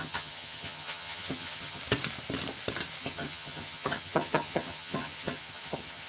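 Cooked rice being tipped from a perforated steel colander into a pan of frying vegetables, with a wooden spatula and the colander tapping and clacking irregularly against the pan. The taps are loudest and thickest about three and a half to five seconds in, over a low sizzle of frying.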